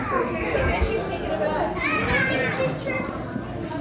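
Children's voices and general chatter, with a child's high voice rising and falling about two seconds in.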